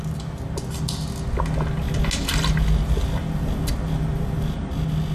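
Foley of a person drinking from a plastic bottle: wet, squishy liquid sounds and short crinkles of the bottle, busiest about halfway through, over a low steady hum.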